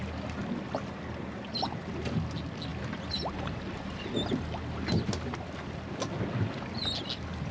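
Deck of an offshore center-console boat at sea: a steady low hum under water lapping against the hull, with scattered knocks and clicks. The loudest knock comes about five seconds in and another near the end.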